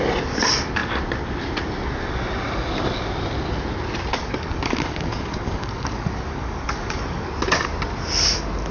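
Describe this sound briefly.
Skateboard wheels rolling on a concrete bowl, with scattered clacks and knocks of the board.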